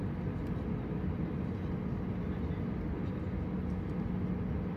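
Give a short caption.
Airbus A320 cabin noise on approach, heard from a window seat over the wing.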